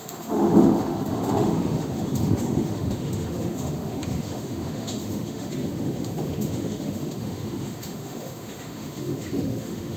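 Thunder: a sudden clap a little under half a second in, then a long low rolling rumble that slowly fades, swelling again briefly near the end. Raindrops tick faintly throughout.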